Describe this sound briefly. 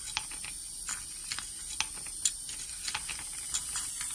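Small homemade wooden marble machine running.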